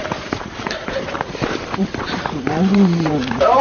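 Voices talking quietly, under a scatter of irregular clicks and knocks. A voice comes up more clearly past the middle.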